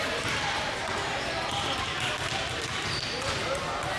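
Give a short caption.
Youth basketball game in a gym: a basketball bouncing on the hardwood and sneakers squeaking, with spectators' voices and shouts echoing around the hall.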